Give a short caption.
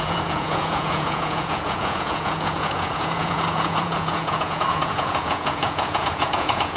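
A fleet of excavators demolishing a concrete bridge: a continuous rapid clattering and hammering of steel attachments breaking concrete over running diesel engines.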